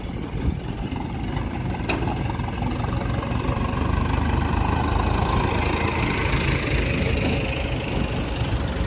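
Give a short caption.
Mahindra farm tractor's diesel engine running as it drives a loaded trolley across a dirt yard, with a couple of sharp knocks.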